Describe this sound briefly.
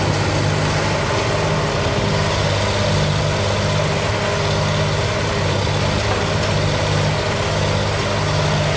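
1977 John Deere 690B excavator's six-cylinder turbo diesel running steadily as the machine swings and works its boom. It is a loud, even drone with a strong low hum.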